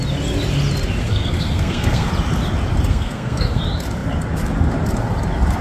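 Footsteps of a person and a dog walking on a concrete sidewalk over a steady rumble of wind and phone-handling noise. A bird chirps several times in the first half.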